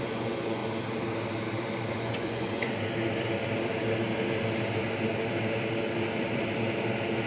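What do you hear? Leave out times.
Steady whirring hum and hiss of a fan running.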